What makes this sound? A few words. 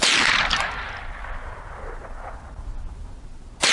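rifle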